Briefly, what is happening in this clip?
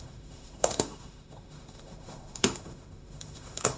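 A small knife blade cutting packing tape on a cardboard parcel and the cardboard flaps being pried open.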